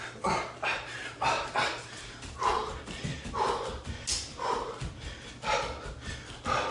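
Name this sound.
breathing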